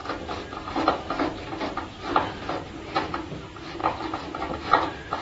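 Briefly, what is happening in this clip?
Screwdriver driving screws with washers into a mounting plate on a bandsaw frame: faint, irregular small ticks and scrapes of the tool and screws.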